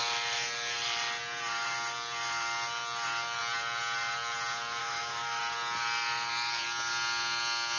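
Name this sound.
electric shaver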